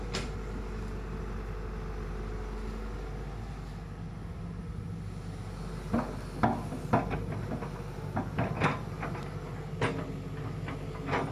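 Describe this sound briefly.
Hitachi hydraulic excavator's diesel engine running steadily as it digs, with sharp clanks and knocks from the bucket and its linkage as it works the soil.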